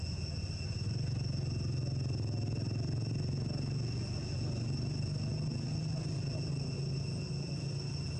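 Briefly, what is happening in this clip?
A steady outdoor drone: a low rumble with several steady high-pitched tones held above it, like a chorus of cicadas or other insects.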